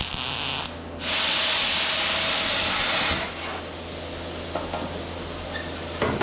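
Hand grinder run against steel on a welded truck bumper, a hissing, rasping grind that comes in cut-together stretches. The loudest stretch runs from about a second in to past the middle, with a few clicks near the end.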